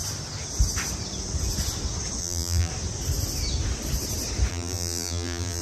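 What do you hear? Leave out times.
Evening chorus of insects such as crickets: a steady, high chirring with a faint regular pulse.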